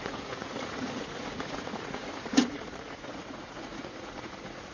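A single sharp metallic clack about two and a half seconds in as the lid latch of a Magma stainless steel boat grill is worked open, over a steady hiss of rain.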